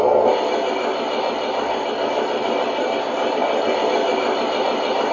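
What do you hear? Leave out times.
Sound unit of a Tamiya 1/16 Jagdpanther RC tank playing a custom tank engine sound through its small speaker.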